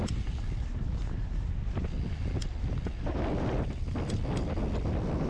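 Wind buffeting the microphone of a camera on a moving mountain bike, over a steady rumble with scattered sharp clicks and rattles, typical of riding a dirt trail.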